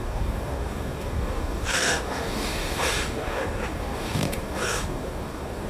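A man crying in short, noisy breaths and sniffs: three sharp breaths about two, three and five seconds in, over a low steady rumble. There is a small click about four and a half seconds in.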